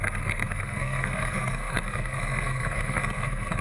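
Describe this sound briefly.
Motor vehicle driving, rattling and jolting over a rough gravel dirt track.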